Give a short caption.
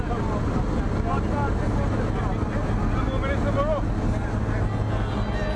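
Steady engine drone inside a light aircraft's cabin during the climb, with several people's voices talking over it, their words lost in the noise.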